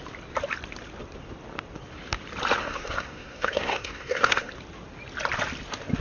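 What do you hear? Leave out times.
Hands splashing and squelching through shallow muddy water in irregular wet bursts, feeling in the mud for fish.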